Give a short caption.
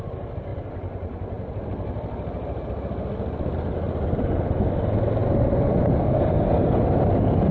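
Kawasaki Versys motorcycle on the move, its engine running under heavy wind rush on the microphone.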